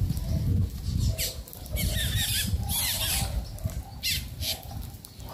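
A flock of small seed-eating birds at a feeder, giving short high chirps and calls, with a wavering call about one and a half seconds in and a few sharp chirps near the middle.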